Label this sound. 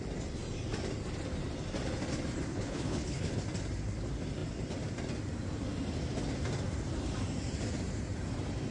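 freight train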